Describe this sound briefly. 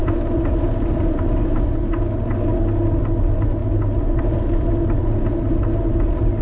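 A vehicle driving along a street at a constant speed: a steady engine and road drone with a low rumble that doesn't change.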